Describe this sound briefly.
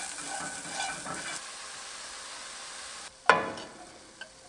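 Chopped walnuts toasting in a little oil in a frying pan: a steady sizzle.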